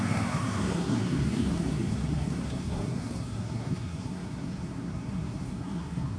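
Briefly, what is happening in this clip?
Road traffic: vehicles passing on the road.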